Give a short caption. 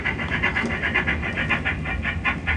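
Model GWR pannier tank steam locomotive running on DCC.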